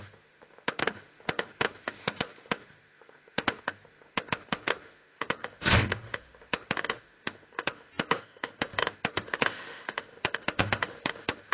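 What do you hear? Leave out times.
Fireworks display: scattered aerial shells bursting with sharp bangs, three of them loud booms with a low rumbling tail.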